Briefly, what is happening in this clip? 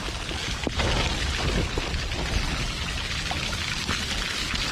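Muddy runoff water pouring off a sandstone ledge and splattering onto the rock trail.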